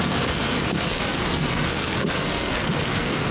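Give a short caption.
Heavy rain falling on a car's roof and windscreen, heard from inside the cabin: a steady hiss with many separate drops ticking.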